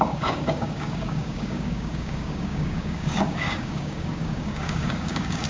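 Chef's knife slicing the sides of a cucumber strip on a wooden chopping board: a few faint, light cuts and taps over a steady low hum.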